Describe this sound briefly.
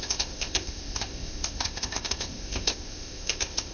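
Keys on the IBM PS/2 P70's keyboard clicking in quick, irregular taps, over a steady low hum.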